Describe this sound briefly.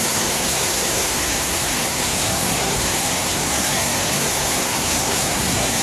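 Heavy rain falling steadily during a thunderstorm.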